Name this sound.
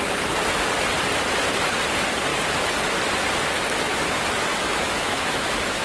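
cascade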